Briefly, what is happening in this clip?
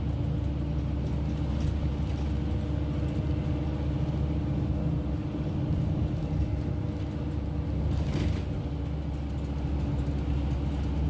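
Scania Omnicity N270UD double-decker bus's five-cylinder diesel engine, heard from inside the saloon, running steadily under power at speed. A few brief rattles from the bus body come through over it.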